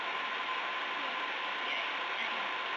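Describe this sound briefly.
Steady hiss with a thin, steady high tone, holding at an even level: the constant background noise of the room and recording.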